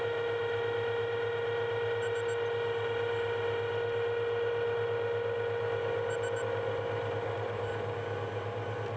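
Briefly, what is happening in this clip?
John Deere 9500 combine running steadily while cutting soybeans: a high steady whine over the engine's low pulsing rumble.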